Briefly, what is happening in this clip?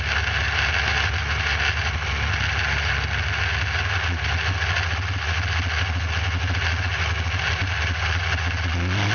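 Micro sprint car's engine running hard at racing speed, heard close from on board. The note holds steady for most of the time.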